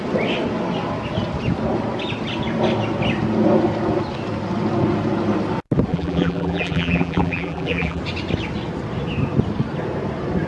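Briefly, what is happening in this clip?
Small birds chirping in a rapid string of short calls over a steady low rumble of outdoor background noise.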